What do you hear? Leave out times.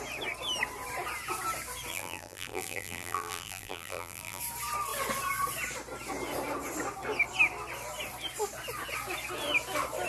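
Several chickens clucking in short, overlapping calls.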